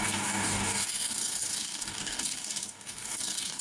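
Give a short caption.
Wood lathe turning a bowl from green ash, a heavy cutter ground from a drill bit shearing off long shavings.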